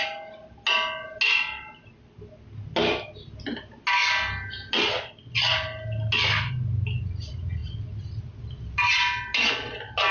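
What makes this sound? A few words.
wok spatula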